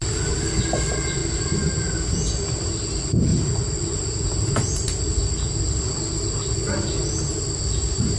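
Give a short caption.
Insects trilling steadily on two high tones.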